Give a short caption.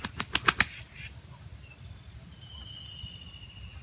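A red junglefowl rooster flapping its wings.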